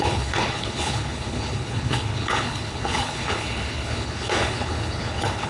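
A hand kneading sliced onions with spices and gram flour in a plastic bowl: irregular soft clicks and taps as the mixture is squeezed and pressed against the bowl, the loudest a little under four and a half seconds in.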